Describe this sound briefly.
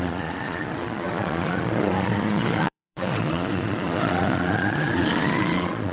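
Traffic noise.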